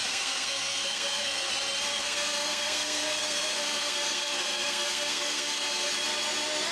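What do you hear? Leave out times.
Power drill spinning a hex (Allen) bit to run in the mounting bolts of a boring and facing attachment.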